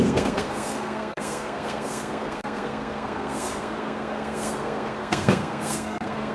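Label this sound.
body fall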